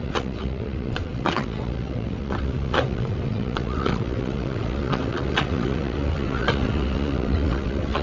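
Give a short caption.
Steady low outdoor traffic rumble with short, sharp taps and thumps scattered irregularly through it, from a person doing burpees: hands clapping and landing.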